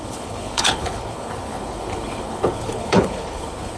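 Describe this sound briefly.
A handful of separate sharp metallic clicks and taps of a spanner being worked on a motorcycle's fork yoke clamp bolts.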